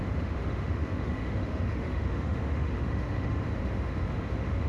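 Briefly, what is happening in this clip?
Loud, steady engine-room noise of a ship's running diesel generator sets: a constant low drone with a thin steady whine over it, unchanging throughout.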